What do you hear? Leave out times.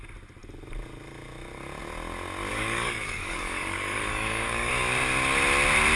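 KTM 390 Duke's single-cylinder engine accelerating, its pitch climbing and dropping several times as it pulls through the gears.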